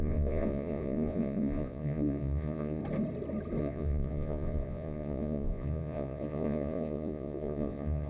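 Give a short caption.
Muffled underwater noise heard through a GoPro's waterproof housing: a steady low rumble of moving water, with a few dull knocks.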